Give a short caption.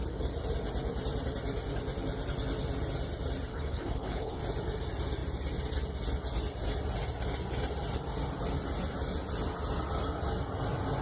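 Camaro ZL1's supercharged 6.2-litre V8, fitted with a BTR Stage 3 heads-and-cam package and Kooks 2-inch long-tube headers into the factory exhaust, idling steadily.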